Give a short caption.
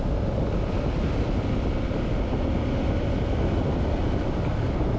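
Dirt bike engine running at a steady riding speed, with heavy wind buffeting on the microphone.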